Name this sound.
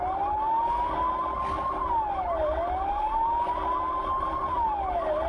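siren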